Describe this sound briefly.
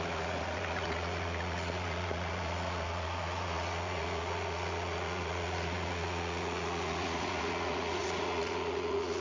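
Diesel engines of a Bobcat skid-steer loader and a small tractor idling, a steady low drone, with occasional faint knocks and scrapes of shovels and picks on packed ice.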